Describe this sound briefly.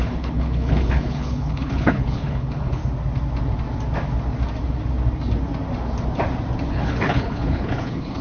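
Inside a city bus under way: a steady low rumble with a faint humming drone that shifts in pitch as the bus changes speed. Occasional knocks and rattles from the cabin.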